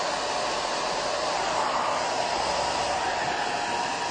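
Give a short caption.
Handheld hot-air dryer blowing steadily with a thin motor whine, drying wet acrylic paint on a canvas.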